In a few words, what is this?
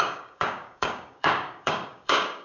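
angle grinder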